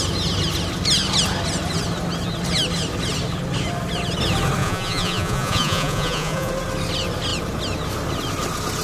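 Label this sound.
birds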